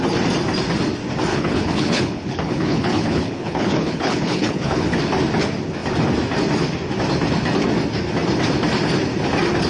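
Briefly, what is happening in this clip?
Open-top BOXNHL freight wagons rolling past, their steel wheels clacking over rail joints in an uneven rhythm over a steady rumble.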